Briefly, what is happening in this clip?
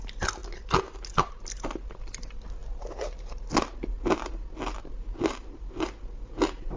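Ice coated in dry matcha powder being bitten and chewed close to lapel microphones.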